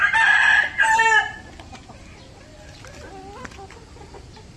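A gamecock crowing once at the start, loud and lasting about a second and a half with a short break about a second in, followed by faint fowl sounds.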